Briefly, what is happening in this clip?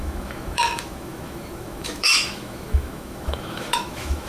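Metal serving spoon clinking against a pot while biryani rice is scooped out onto a plate.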